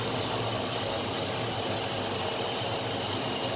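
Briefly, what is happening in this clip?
Steady machinery and ventilation drone in a cruise ship's Azipod propulsion room: a low hum made of several steady tones under an even hiss.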